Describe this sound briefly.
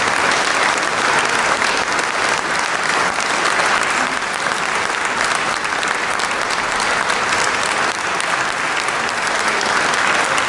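Audience applause: many hands clapping steadily in a reverberant hall after a choral performance.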